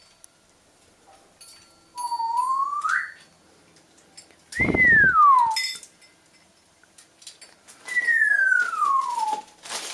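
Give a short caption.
Congo African grey parrot whistling: four separate whistles, one rising, two falling and one that wavers.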